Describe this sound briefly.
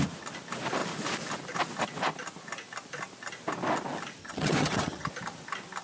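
1929 Waterbury wind-up pendulum clock ticking.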